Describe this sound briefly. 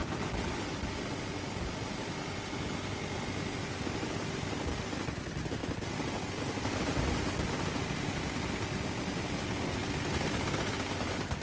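Many machine guns firing at once along a range line: a continuous, dense stream of overlapping full-auto bursts and single shots.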